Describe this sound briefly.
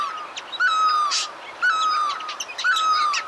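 Chorus of songbirds.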